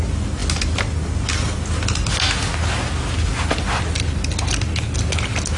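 A low steady room hum with scattered small clicks and rustles of movement, the sharpest click about two seconds in.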